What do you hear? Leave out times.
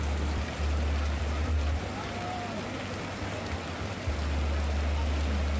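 Steady rain falling, with water streaming off tarpaulin and roof edges onto the ground, and faint indistinct voices underneath. A low rumble comes and goes.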